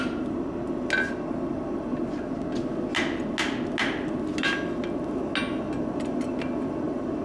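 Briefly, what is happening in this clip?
Blacksmith's hammer striking a red-hot steel bar on an anvil in irregular runs of blows, some of them ringing briefly off the anvil. A steady low hum runs underneath.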